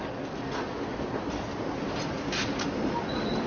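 Passenger train cars rolling past at close range with a steady rumble. A few sharp clicks of wheels over the rail joints come about two seconds in, and the sound grows louder toward the end as the trailing diesel units come alongside.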